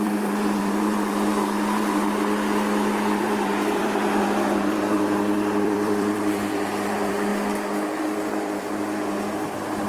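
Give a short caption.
Lawn mower running with a steady motor hum as it cuts grass.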